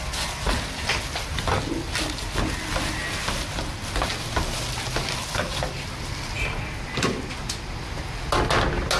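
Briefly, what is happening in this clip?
A hand in a plastic bag stirs and kneads chili powder into an oily spice paste in an aluminium pot, making wet mixing sounds with scattered short clicks.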